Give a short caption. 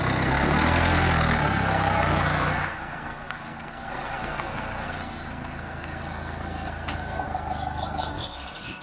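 Peugeot 206 hatchback engine running as the car drives up a gravel lane.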